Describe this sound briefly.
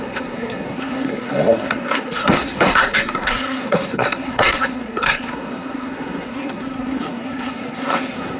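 Metal wrench clinking against the nuts and threaded steel rods of a homemade wooden press as the bolts are turned down a turn at a time. The sharp clicks come in irregular clusters over a steady low hum.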